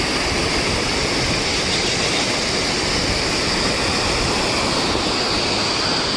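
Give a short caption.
Canal water pouring over a concrete drop and churning in white-water eddies below.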